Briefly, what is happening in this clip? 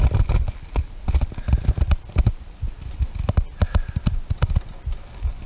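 Irregular knocks and clicks.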